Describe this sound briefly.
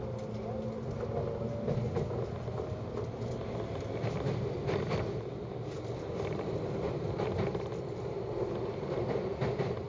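Running noise heard inside a JR East 185 series electric train: the rumble of wheels on rail with scattered rail-joint clicks, under a whine that rises slowly in pitch as the train gathers speed.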